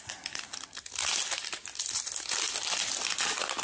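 Foil Yu-Gi-Oh booster pack wrapper crinkling and tearing as it is ripped open by hand, a run of crackles that grows louder and denser from about a second in.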